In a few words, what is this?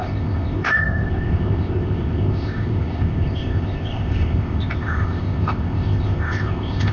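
gym rings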